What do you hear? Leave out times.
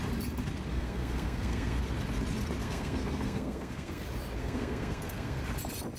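Freight train of boxcars and refrigerated Tropicana juice cars rolling past close by: a steady rumble of the cars, with wheels clacking over the rail joints.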